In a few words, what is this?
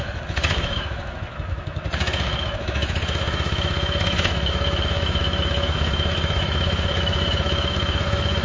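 sawmill engine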